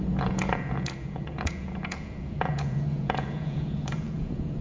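Marbles clicking as they are set down one after another in a carved wooden track and knock against each other: about ten sharp, irregular clicks over a steady low hum.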